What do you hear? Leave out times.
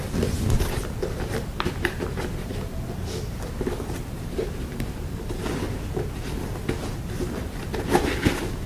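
Close-miked rustling and sliding of white flat shoelaces being threaded through the eyelets of a Nike Dunk High sneaker, with light ticks of the lace tips and hands on the leather upper.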